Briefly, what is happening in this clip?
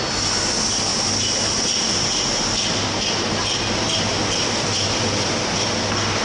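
InterCity 125 High Speed Train running past, its diesel power car droning steadily with a low hum.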